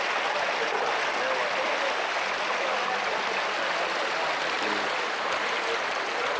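Steady rushing background noise with faint, indistinct voices in it.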